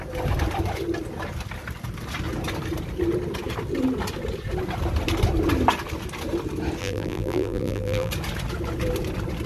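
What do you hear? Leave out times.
A flock of racing pigeons cooing, low coos following one another and overlapping.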